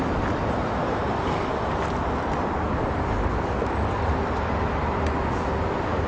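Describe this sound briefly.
Stainless-steel electric passenger train passing close by on the rails.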